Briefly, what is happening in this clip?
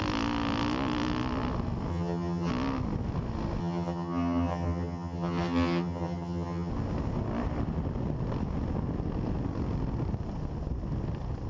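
Dirt bike engine being ridden hard.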